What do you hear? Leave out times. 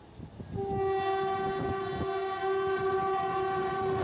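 Electric locomotive's horn on a passing express train: one blast ends.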